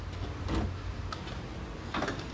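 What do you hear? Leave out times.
Hand work on parts and tools: a few separate sharp clicks and knocks.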